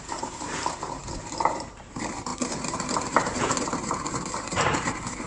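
Cumin seeds being crushed in a stone mortar and pestle: the pestle grinds and scrapes around the bowl, with irregular knocks against the stone.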